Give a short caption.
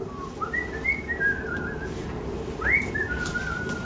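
Children's voices in a hall.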